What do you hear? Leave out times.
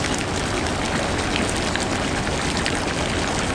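A fountain's water stream splashing steadily into a swimming pool.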